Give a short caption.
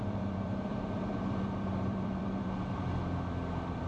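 Cirrus SR20's six-cylinder Continental piston engine and propeller droning steadily at reduced power, heard inside the cockpit on final approach.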